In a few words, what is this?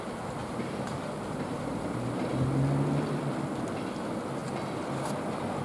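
freight train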